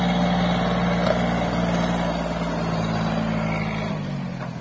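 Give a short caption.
John Deere compact tractor's diesel engine labouring in mud.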